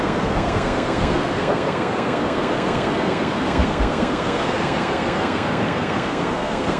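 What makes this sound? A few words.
river rapids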